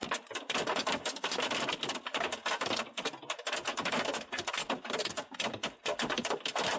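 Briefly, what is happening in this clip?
Hailstones pelting the glass and body of the shelter the storm is filmed from, a dense, rapid clatter of hard impacts.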